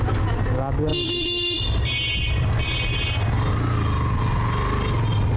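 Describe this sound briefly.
Yamaha motorcycle engine running steadily under way, with wind rush.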